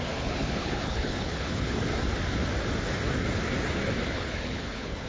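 Ocean surf breaking and washing on a beach: a steady wash with one wave swelling up about one and a half seconds in and dying away near the end, and wind rumbling on the microphone.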